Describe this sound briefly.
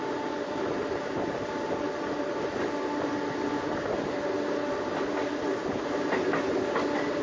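CBTU Série 900 electric multiple unit running at steady speed: rumbling wheel and track noise with a steady hum of unchanging pitch from the train's electrical equipment, and scattered clicks of the wheels over the rails.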